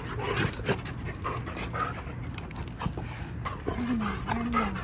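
Large dog panting quickly in short, repeated breaths.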